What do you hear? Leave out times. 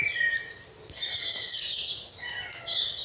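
Several songbirds singing at once in woodland, a busy overlapping mix of quick chirps and whistled phrases, with a few faint clicks among them.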